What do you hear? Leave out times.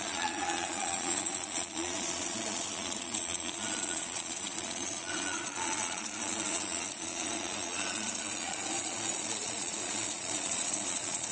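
Flux-cored MIG arc welding 304 stainless steel with 308L wire, the arc crackling and sizzling steadily and without a break, over a steady hum.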